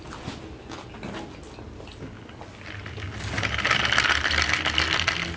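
Ice rattling in a plastic cup as the cup is lifted and swirled close to the microphone. It sets in about halfway through as a dense, clicking rattle and stops just before the end. Before it there are only a few faint clicks.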